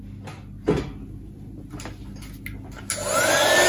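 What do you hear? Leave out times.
Scattered small clicks and taps as a coax-to-ladder-line joint is soldered, over a low steady hum.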